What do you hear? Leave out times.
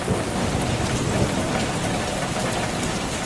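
Steady summer rain falling on a gravel yard, with water running off the ground.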